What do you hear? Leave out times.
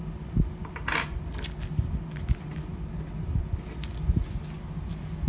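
Small plastic diamond-painting tools and a plastic bag being handled and set down on a wooden tabletop.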